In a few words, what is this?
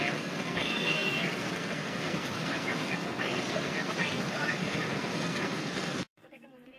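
horn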